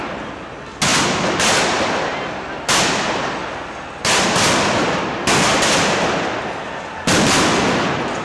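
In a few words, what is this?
bangs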